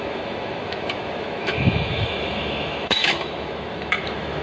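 Hand rivet tool being squeezed to pull a blind (pop) rivet through two metal plates: a few light clicks as the jaws grip and draw the mandrel, then a loud sharp snap about three seconds in as the mandrel breaks off, the sign that the rivet has been pulled tight and locked. Another sharp click follows about a second later, over a steady background hum.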